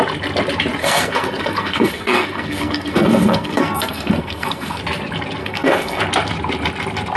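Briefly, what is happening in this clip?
Steel spoon knocking and scraping in a steel bowl of raw chicken pieces: a handful of sharp, briefly ringing clinks.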